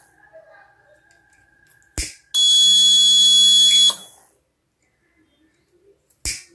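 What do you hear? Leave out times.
Piezo buzzer of an Arduino flame-sensor fire alarm sounding a steady high tone in three bursts.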